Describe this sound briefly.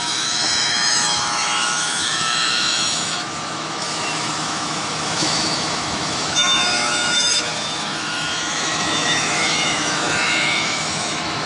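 Waylong CNC tenoning machine's cutter spindles milling tenons on a curved wooden part: a continuous whine and cutting noise.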